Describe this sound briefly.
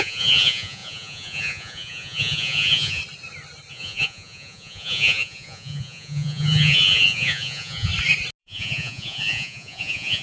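Birds chirping and calling in quick, overlapping bursts that come and go.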